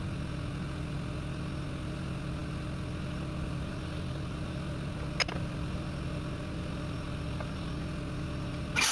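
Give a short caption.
Portable generator engine running steadily.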